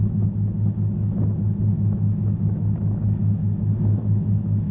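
Motor yacht's engines running steadily under way, a low drone that pulses evenly a few times a second, over the rush of water from the wake along the hull.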